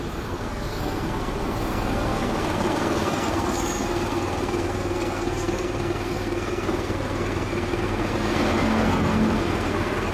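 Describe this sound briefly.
Yamaha Cygnus-X FI scooter's single-cylinder four-stroke engine idling steadily through its exhaust.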